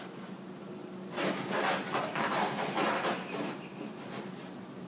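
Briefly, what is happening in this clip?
Two small dogs play-fighting in a padded dog bed.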